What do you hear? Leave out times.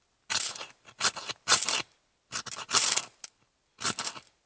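A knife blade scraping hard along a stick of dry pine, shaving tinder for fire-lighting.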